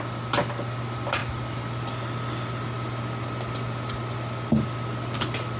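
A few light clicks and taps of plastic card holders being handled and set down, the loudest near the end, over a steady low hum.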